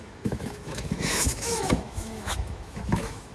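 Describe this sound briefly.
Cardboard shipping box being opened by hand: flaps and cardboard scraping and knocking, with crumpled kraft paper packing rustling, in a string of short irregular knocks and rustles.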